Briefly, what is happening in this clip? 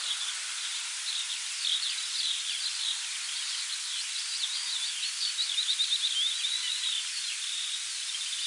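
Small songbirds chirping and trilling almost without pause over a steady hiss of open-air ambience, with a few soft low swells of sound.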